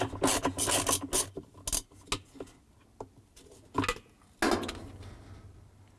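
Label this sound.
socket wrench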